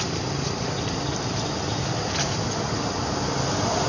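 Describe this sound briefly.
Insects droning in one steady high-pitched tone.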